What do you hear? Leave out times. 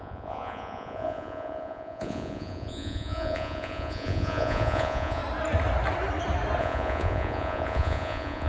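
Basketball dribbling on a hardwood gym floor, with voices calling out over it, all echoing in a large gymnasium.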